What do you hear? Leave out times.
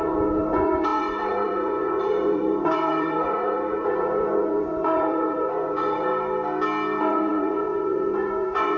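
Full-swing church bells cast by the Pruneri foundry of Grosio, pealing together.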